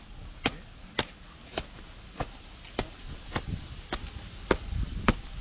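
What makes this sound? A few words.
footsteps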